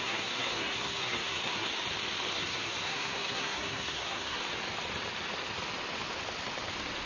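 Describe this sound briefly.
Waterfall: a steady, loud rush of falling water.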